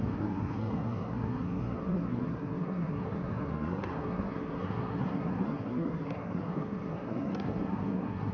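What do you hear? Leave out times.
Road traffic.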